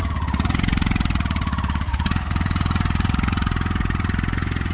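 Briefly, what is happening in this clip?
Auto-rickshaw (three-wheeler) engine idling with a steady, even beat.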